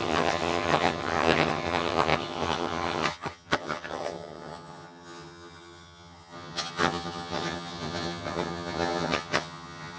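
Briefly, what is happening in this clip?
Skateboard wheels rolling on concrete, with repeated sharp clacks and knocks of the board.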